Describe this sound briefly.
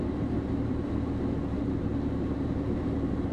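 Fire engine's diesel engine running steadily at the scene, heard from inside the cab as an even low drone with a constant hum.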